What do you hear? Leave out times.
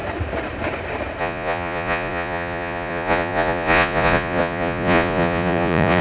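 British Rail first-generation diesel multiple unit passing close by through a junction, its wheels clicking over rail joints and pointwork.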